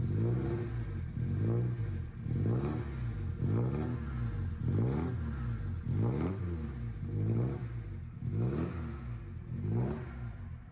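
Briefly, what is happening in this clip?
Modified 2.0-litre four-cylinder engine of a 1972 Alfa Romeo Giulia Super running just after a cold start, with the throttle blipped over and over.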